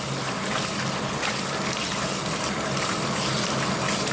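Tap water pouring into a plastic basin and splashing as hands rub and rinse fish fillets in it: a steady rush of water, with a low steady hum underneath.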